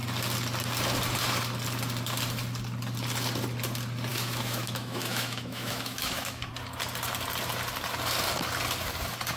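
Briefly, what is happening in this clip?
Argentine black-and-white tegu rummaging in crumpled brown packing paper and against cardboard boxes: the paper rustles and crinkles, with many small clicks and scratches of its claws.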